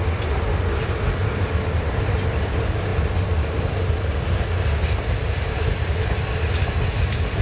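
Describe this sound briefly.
Double-deck passenger coaches rolling slowly past on a 10–15 km/h speed restriction, with a steady low rumble and occasional wheel clacks.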